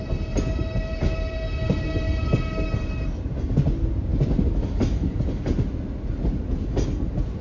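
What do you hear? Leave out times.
A train running on rails: a steady rumble with frequent sharp clicks from the wheels.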